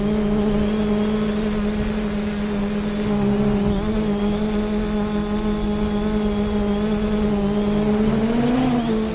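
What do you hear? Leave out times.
Multirotor drone's electric motors and propellers humming steadily, heard close up through the drone's onboard camera.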